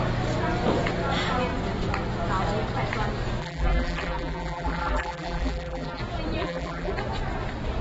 新埔市場, 板橋區, New Taipei City - Walking through the traditional market
Walking through the traditional market
Please turn up the volume a little. Binaural recordings, Sony PCM D100+ Soundman OKM II
Banqiao District, New Taipei City, Taiwan